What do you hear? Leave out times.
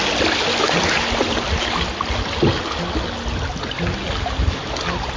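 Fast, shallow river water rushing and splashing around a canoe running a riffle, with wind buffeting the microphone. A few short knocks.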